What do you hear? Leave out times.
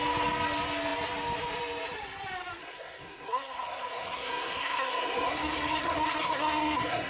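Feilun FT011 RC speedboat's brushless electric motor running with a steady high whine, over the rush of water and spray.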